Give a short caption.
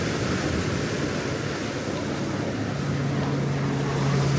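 Ocean surf washing steadily onto the beach.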